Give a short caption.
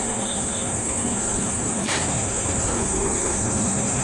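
A diesel route bus running close by on a wet road.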